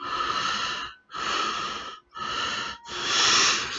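A man breathing heavily close to the microphone: four long, airy breaths in and out, each about a second, with short pauses between them.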